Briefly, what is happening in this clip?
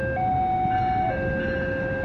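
Railway level-crossing warning alarm sounding a two-tone hi-lo pattern.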